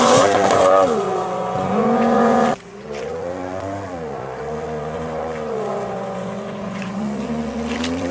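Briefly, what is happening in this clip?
Outboard jet motor driving an inflatable boat at speed, its pitch rising and falling with throttle and load.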